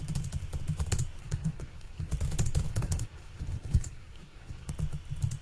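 Rapid typing on a computer keyboard: quick runs of keystrokes with brief pauses between them.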